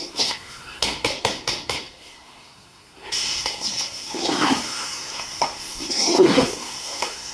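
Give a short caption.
A long metal spatula stirring rice and cooked beef in an aluminium biryani pot.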